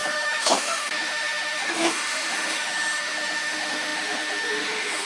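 A motor-driven machine running steadily with a thin high whine, with a few sharp clicks in the first two seconds; the noise cuts off abruptly at the end.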